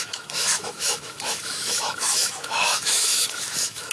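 A person eating noisily close to the microphone: irregular chewing and crunching, with a few sharp clicks.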